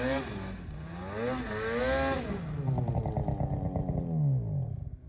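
Ski-Doo two-stroke mountain snowmobile engine revving up and down several times as the sled ploughs down a steep powder slope. About four and a half seconds in the revs fall away and the engine goes quiet as the sled buries itself in deep snow.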